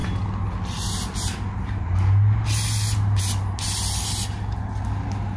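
Aerosol brake cleaner sprayed through a straw nozzle into a freshly welded hydraulic cylinder fitting in several short hissing bursts, flushing weld debris out of the tube. A low steady hum runs underneath.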